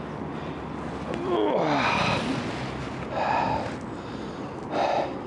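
A man's voiced sigh falling in pitch about one and a half seconds in, followed by two shorter, quieter breaths.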